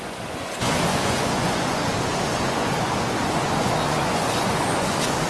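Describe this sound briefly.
Steady city traffic noise mixed with wind on the microphone, with a low steady hum.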